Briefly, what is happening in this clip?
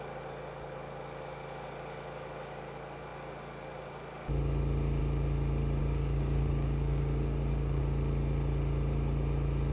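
An engine running steadily at constant speed.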